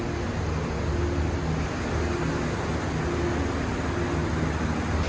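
Steady rushing noise of an indoor waterfall, even and unbroken, with a faint low hum beneath it.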